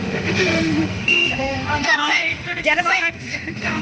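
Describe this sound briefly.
Women talking inside a moving vehicle, over the steady low drone of its engine.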